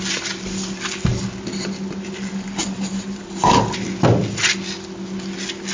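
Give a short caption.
Flat-blade screwdriver scraping and picking at the brittle charcoal block from a used refrigerator water filter: scattered light clicks and scrapes.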